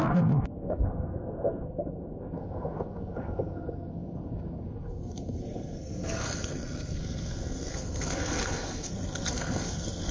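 Sea water sloshing and gurgling around a half-submerged action camera, muffled and low at first. About five and a half seconds in it becomes clearer splashing and lapping of water at the side of a boat.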